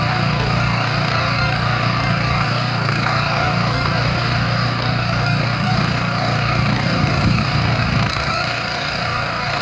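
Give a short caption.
9 hp petrol engine of a Kellfri towable backhoe running steadily while it drives the hydraulic digging arm.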